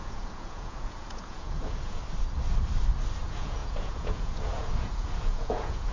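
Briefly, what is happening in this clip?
Soft rustling and a few light taps of paper transfer tape as a small vinyl petal decal is peeled from its backing and rubbed onto a car door by hand, over a low steady rumble.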